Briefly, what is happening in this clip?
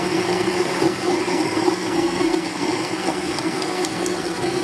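Countertop blender running steadily, blending a creamy liquid mixture in its glass jar with the lid cap off.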